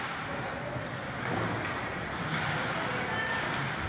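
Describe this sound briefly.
Ice hockey play in a rink: skates scraping the ice and sticks and puck clacking, with a few sharp knocks.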